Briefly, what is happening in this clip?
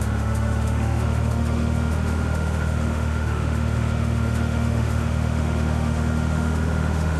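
Engine of a slow-moving motor vehicle running steadily at low speed, a constant low hum, with faint crackles over it.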